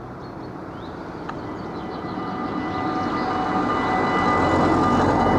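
Dutch level-crossing warning bells start ringing as the red lights begin flashing: a steady ringing that comes in about two seconds in, while the overall sound swells steadily louder. Faint bird chirps sound in the first half.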